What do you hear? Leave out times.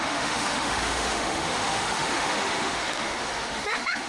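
A car passing on the street.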